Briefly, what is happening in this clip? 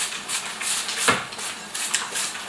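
Close-up eating sounds.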